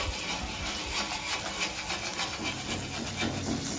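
Metal spatula scraping in short strokes across a hot flat-top griddle, working under a thin smashed beef patty to lift and flip it, over the sizzle of the patties frying.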